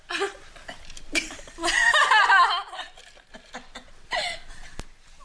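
Young women laughing and giggling, loudest about one and a half seconds in, with a fresh burst of laughter near the end.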